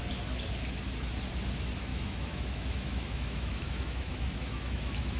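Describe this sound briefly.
Steady outdoor background noise with a low rumble and a few faint, high bird chirps.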